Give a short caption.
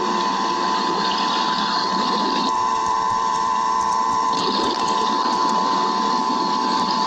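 Steady hiss with a constant whining tone from the nest camera's audio feed, with no distinct event standing out.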